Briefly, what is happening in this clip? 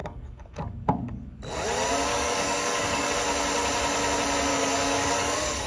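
A few light clicks.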